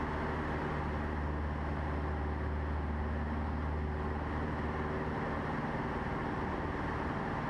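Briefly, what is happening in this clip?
Light aircraft's piston engine and propeller droning steadily, heard inside the cockpit over heavy airflow hiss during a dive and pull-up.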